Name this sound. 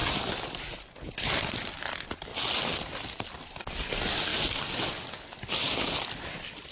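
footsteps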